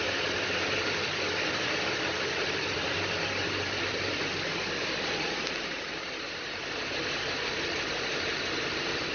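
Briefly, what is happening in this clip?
2007 Chevrolet Silverado 2500HD pickup's engine idling steadily.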